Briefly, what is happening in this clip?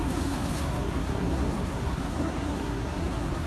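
Commercial gas grill burning under natural charcoal with yakitori skewers sizzling on the rack: a steady hiss with a faint hum, and scattered crackles and pops.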